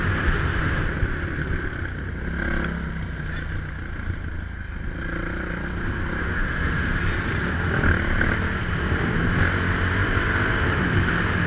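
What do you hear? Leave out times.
Dirt bike engine revving up and down as the bike is ridden around a motocross track, with wind rushing over the microphone.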